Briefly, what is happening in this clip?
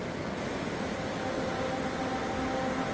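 Mountain stream rushing over rocks: a steady, full rush of water.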